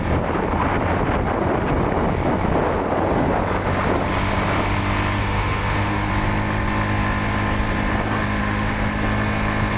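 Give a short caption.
Motorcycle engine running steadily while riding, with heavy wind rush on the microphone.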